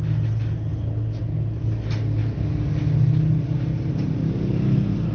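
A steady low machine hum, pitched and unchanging, with a few faint clicks.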